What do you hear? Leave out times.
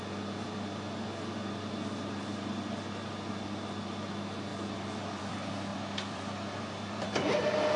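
Metal lathe boring the inside of a bearing housing.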